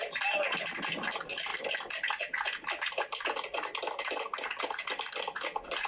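A small group of people applauding, a dense, steady patter of hand claps.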